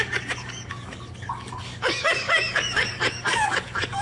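High-pitched laughter in rapid runs of giggles: a burst right at the start, a few faint ones, then a louder stretch of quick giggles from about two seconds in.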